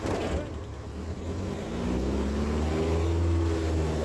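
Van's RV-4 light aircraft's piston engine and propeller, heard from inside the cockpit, revving up: the engine note rises about two seconds in and gets louder.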